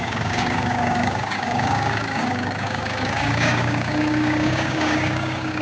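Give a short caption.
Mahindra 475 DI tractor's diesel engine running steadily as the tractor pulls a harrow across a ploughed field.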